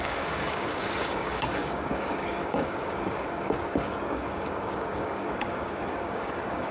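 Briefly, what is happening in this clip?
Tomato and sardine sauce simmering in a nonstick pan, a steady bubbling hiss, with a few sharp taps and clicks of a wooden spatula against the pan.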